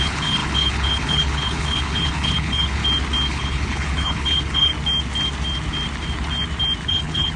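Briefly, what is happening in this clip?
Low-profile tunnel-segment carrier train driving slowly.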